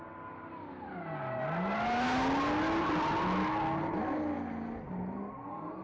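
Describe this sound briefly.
Drift cars approaching and sliding past, the engines revving up and down over and over as the throttle is worked, growing louder throughout.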